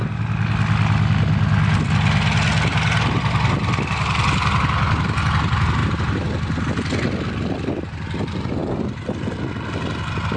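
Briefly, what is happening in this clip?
Antonov An-2's nine-cylinder radial engine and propeller running steadily as the biplane taxis. The drone swells louder and eases back a few times.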